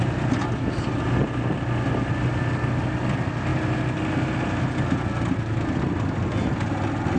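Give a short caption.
Side-by-side utility vehicle driving, heard from inside its open cab: a steady low engine drone over running noise.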